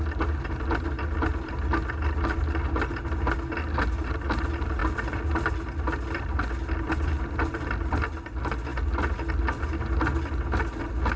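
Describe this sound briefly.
Peckett & Sons industrial steam locomotive heard from its own footplate while running under way: a steady, loud mix of exhaust beats, motion and wheels on the rails.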